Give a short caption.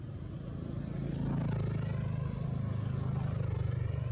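A motor vehicle engine passing by.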